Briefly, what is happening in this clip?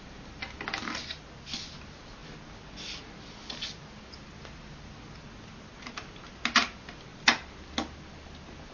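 Light, irregular clicks and taps of 3D-printed plastic clock parts being handled and fitted together, coming singly and in small clusters.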